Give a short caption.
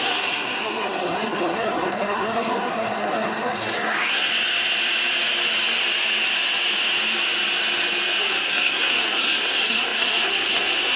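Electric power saws running and cutting wood.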